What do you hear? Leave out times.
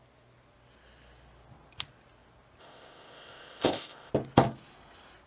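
Metal wrenches clinking and clattering: a couple of faint clicks.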